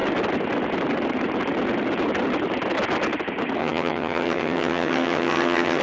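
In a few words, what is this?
wind noise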